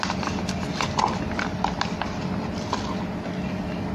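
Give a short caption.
Plastic packaging of a honeycomb crinkling and clicking as it is handled.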